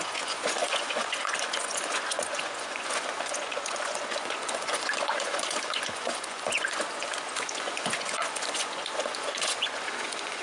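Two-day-old ducklings at a brooder waterer: faint, irregular ticking and wet splashing of their bills dabbling and pecking, with a few faint peeps.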